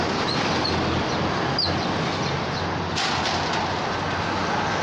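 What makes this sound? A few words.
street ambience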